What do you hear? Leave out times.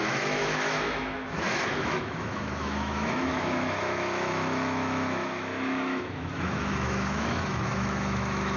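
Monster truck's supercharged V8 engine revving hard.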